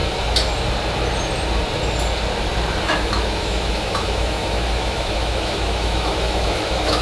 Xinsheng St., Tamsui Dist., New Taipei City - In the restaurant
In the restaurant
New Taipei City, Tamsui District, 新生街3巷27號, 20 August 2015